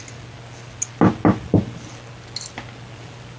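Three sharp knocks about a quarter second apart, then a lighter tick, as small metal parts and a nut driver are set down on a cloth-covered table.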